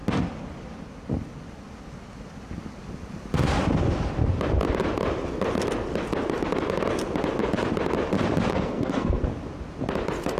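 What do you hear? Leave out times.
Aerial fireworks display: shells bursting in rapid, overlapping bangs and crackles.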